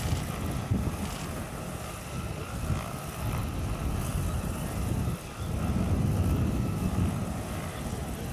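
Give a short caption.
Electric scale model CH-47 Chinook tandem-rotor helicopter in flight.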